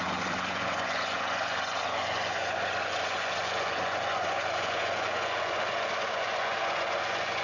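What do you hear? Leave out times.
Small two-seat piston helicopter (Robinson R22) with its engine and rotor blades running at power as it lifts off and flies past, a steady engine hum under a loud rotor and air noise.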